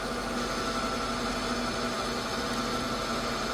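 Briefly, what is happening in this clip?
Bridgeport milling machine running an end mill through a slot in metal bar stock: a steady spindle hum over the hiss of the cut.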